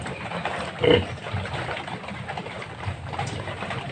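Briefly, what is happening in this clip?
Sow and newborn piglets: low grunting throughout.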